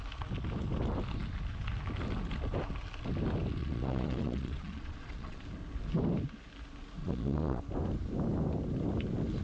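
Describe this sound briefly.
Wind buffeting the microphone in irregular, low gusts.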